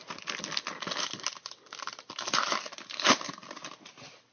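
Foil wrapper of a Panini Prizm card pack being torn open and crinkled, with a sharp rip about three seconds in.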